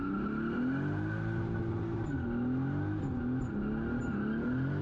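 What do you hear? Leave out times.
Twin-turbo 2JZ inline-six in a Nissan 240SX S13 drift car, heard from inside the cabin, revving up and down over and over as the car is driven through a drift run, with tyres squealing on the slides.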